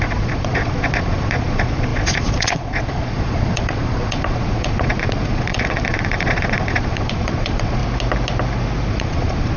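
Control-panel buttons on a Neato XV-21 robot vacuum clicking as they are pressed: one louder knock about two seconds in, then a run of a dozen or so short, sharp clicks over the next five seconds. A low steady hum runs underneath.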